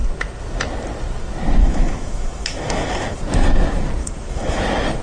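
A few light clicks and soft handling noise from the hard plastic case halves of a TPMS reset tool being pulled apart and handled.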